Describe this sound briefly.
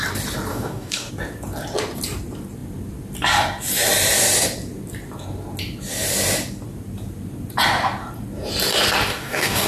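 Close-miked eating of pickled chicken feet.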